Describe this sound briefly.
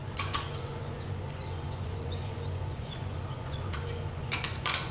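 Irregular light metal clicks and clinks of wrenches working the tappet adjusting screw and locknut of a Willys F-134 Hurricane engine's exhaust valve, with a feeler gauge in the lash gap, while the too-loose clearance is being closed up. Some clicks come in quick clusters, over a steady low hum.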